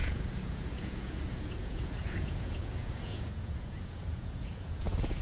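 House sparrow's wings fluttering as it flies up off the food pile close to the microphone, with a louder flurry of wingbeats about five seconds in and a few faint chirps between, over a steady low rumble.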